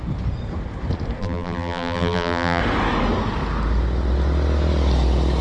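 Wind rushing and buffeting over the camera microphone of a moving road bike, with a motor vehicle passing, its noise swelling about two and a half seconds in. The low rumble of the wind grows heavier near the end.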